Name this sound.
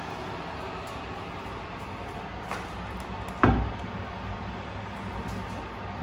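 Dutch oven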